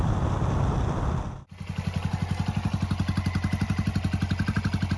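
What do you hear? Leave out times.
Honda Monkey 125's single-cylinder engine running as the bike is ridden, with wind noise on the microphone.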